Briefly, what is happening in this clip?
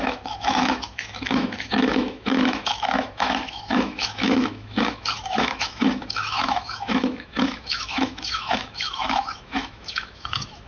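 A person biting and chewing hard clear ice cubes.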